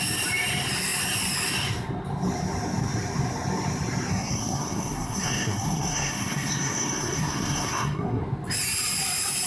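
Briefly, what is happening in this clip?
Small electric motors of a remote-control model excavator whining in short runs as the boom, arm and bucket are worked, each run starting and stopping with the joystick moves.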